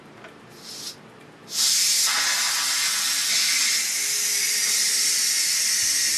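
Steam release valve of a Power Pressure Cooker XL venting. A loud hiss of escaping steam starts suddenly about two seconds in and holds steady. This is the pressure being released at the end of cooking so the lid can be unlocked.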